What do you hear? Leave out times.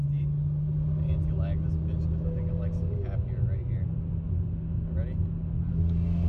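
BMW 335i's twin-turbo N54 inline-six with upgraded 19T turbos, heard from inside the cabin while driving, mostly running at low revs.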